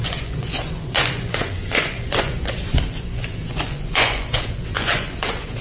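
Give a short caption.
Tarot deck being shuffled by hand.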